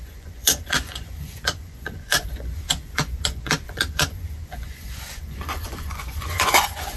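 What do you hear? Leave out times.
Scattered sharp clicks, taps and handling noises of plastic electrical fittings being pressed, snapped and fastened into place as a wall light switch, socket strip and junction box are mounted.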